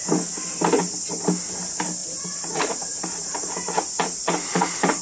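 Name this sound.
potter's wheel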